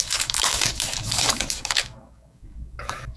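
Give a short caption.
Hockey trading card packs being opened and handled: foil wrappers crinkling and tearing in several bursts, with scattered sharp clicks.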